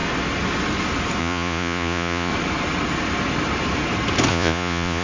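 Steady low hum of a truck running, heard from inside the cabin as it pulls slowly into a parking space, with a few faint clicks about four seconds in.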